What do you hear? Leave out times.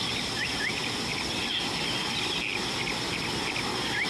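Outdoor riverside ambience: a steady high drone of insects, with many short bird chirps scattered throughout over a low, even rushing background.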